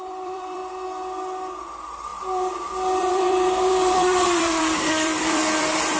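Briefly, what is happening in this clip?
Indian Railways Kaviguru Express passing at speed.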